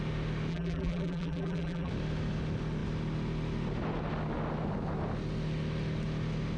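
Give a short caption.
ATV engine running at a steady cruising pace on a dirt trail, a constant low drone.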